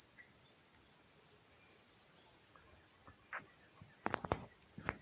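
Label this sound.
insects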